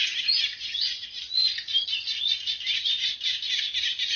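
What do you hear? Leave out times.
A dense chorus of green frogs calling in rapid, high-pitched pulses.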